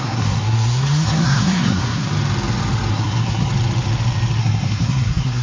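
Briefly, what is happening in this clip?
A Ford 3.0-litre V6 with a Holley four-barrel carburettor idling steadily.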